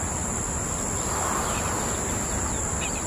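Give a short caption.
Forest ambience.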